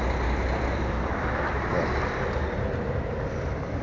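Steady outdoor background noise with a low rumble, typical of vehicles around a truck yard; the rumble eases off about two seconds in.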